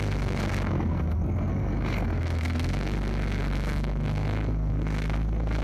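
BMP tracked infantry fighting vehicle on the move: its V6 diesel engine runs steadily under load with the noise of the running gear, heard from on top of the hull.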